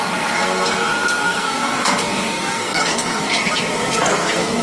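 A steady machine hum from sawmill machinery, with scattered knocks and clicks as the freshly sawn wood is handled; the sharpest knock comes about two seconds in.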